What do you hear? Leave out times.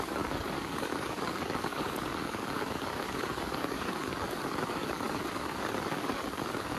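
Heavy rain falling steadily, an even, unbroken hiss of rain on surfaces.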